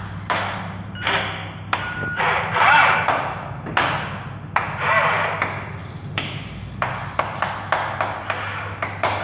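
A run of sharp ringing pings and taps at irregular intervals, over a low steady hum.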